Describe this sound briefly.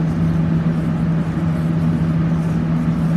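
A steady low mechanical hum, with faint soft rustles over it.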